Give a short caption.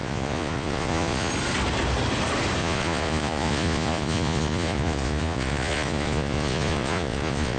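Freight train cars rolling past at close range: a steady rumble of wheels on rail.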